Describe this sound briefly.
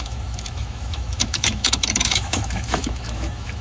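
Scattered small metallic clicks and light rattles as a hand works at a bolt-on high-current fuse on its studs in a car's fuse box, with a few sharper clicks. A steady low hum runs underneath.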